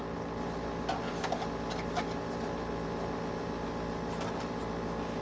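Air conditioner running with a steady hum, with a few faint clicks and taps over it.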